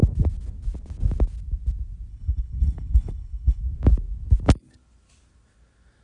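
Microphone handling noise from the phone being held and its screen tapped: a loud low rumble with irregular thumps. It cuts off suddenly about four and a half seconds in, leaving near silence.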